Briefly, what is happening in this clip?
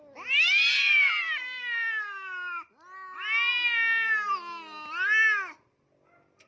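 Two domestic cats yowling at each other in a hostile face-off, a threat display before a fight: a low steady moan swells into several long, loud, wavering howls that rise and fall in pitch.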